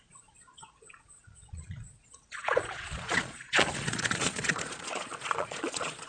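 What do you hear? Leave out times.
Snakehead striking a topwater lure at the water's surface.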